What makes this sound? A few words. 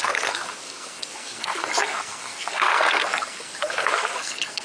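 dog splashing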